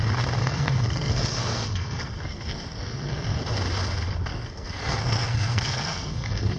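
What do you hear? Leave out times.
Wind buffeting the microphone of a skier's camera, with the hiss of skis sliding over packed snow during a downhill run. The rumble swells and eases irregularly.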